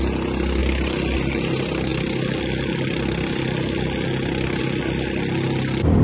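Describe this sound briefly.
Engines of a motorized racing boat running at high throttle, a loud steady drone with rushing water and wind.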